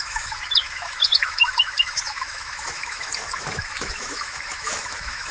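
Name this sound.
bird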